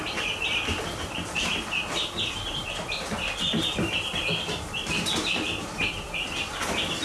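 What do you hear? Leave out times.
A brood of young chicks peeping without pause, many short high calls overlapping, with scattered light clicks among them.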